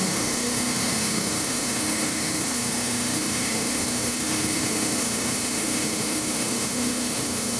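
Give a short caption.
Lortone TS-10 10-inch lapidary trim saw running steadily, its blade grinding through a large block of soft Brazilian serpentine, with a constant motor hum under the cutting noise.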